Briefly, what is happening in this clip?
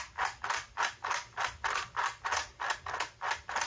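3D-printed plastic seven-segment mechanical counter's ratchet clicking as it is cycled through its numbers.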